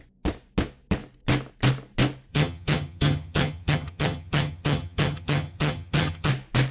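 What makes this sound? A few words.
hammer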